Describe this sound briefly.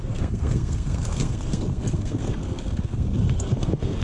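Mountain bike rolling down a bumpy dirt trail: a rumble of wind buffeting the microphone, with many small clicks and knocks as the bike rattles over the ground.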